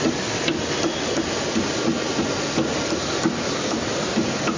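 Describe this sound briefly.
Bike-washing pressure washer spraying a fine jet of water mixed with air onto a motorcycle: a steady, even hiss. The washer puts out little water with the air, which saves water.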